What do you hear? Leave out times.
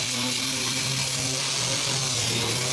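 Small electric angle grinder with a sanding disc running steadily while sanding pine boards.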